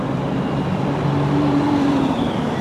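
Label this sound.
traffic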